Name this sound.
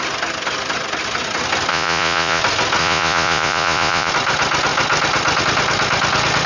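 tractor engine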